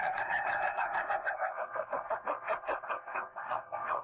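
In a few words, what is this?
chicken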